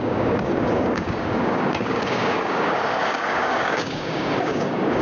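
Skateboard rolling over concrete and plywood, with several sharp clacks of the board striking the ledge and ground, the loudest right at the start.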